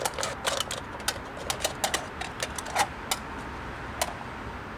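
Thin aluminium beer can being cut in half with a small blade and handled, giving an irregular string of sharp metallic clicks and crinkles over a steady low background rumble.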